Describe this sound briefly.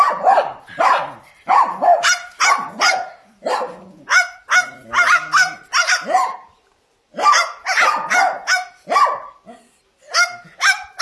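Cockatoo imitating a dog's bark.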